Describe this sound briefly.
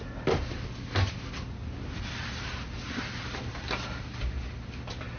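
Knocks and clunks of boxes and kitchen items being handled and set down on a countertop, with an overhead cabinet door being worked.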